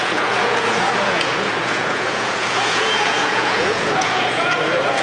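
Ice hockey arena crowd: a steady babble of many spectators talking at once, with a few sharp clacks of sticks and puck on the ice.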